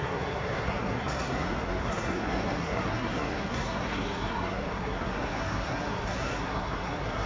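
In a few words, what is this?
freight train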